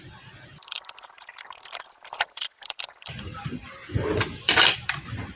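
Small metal parts clicking and tapping as a fish shocker's contact-point (platino) assembly is screwed back onto its wooden base by hand. A run of quick light clicks comes about half a second in, then scattered knocks and handling noises.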